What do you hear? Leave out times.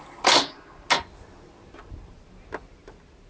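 Mechanical clicks and clunks from a 1978 Sanyo Betacord VTC9300PN top-loading Betamax recorder as its piano-key buttons are worked and the tape transport shifts, with a faint running sound between the clunks.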